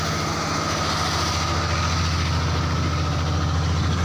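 Outrigger fishing boat's engine running steadily underway, a deep continuous drone.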